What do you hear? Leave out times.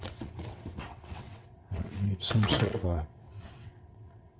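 Hands handling a sheet of corrugated pizza-box cardboard and a steel ruler, with scattered short taps and scrapes.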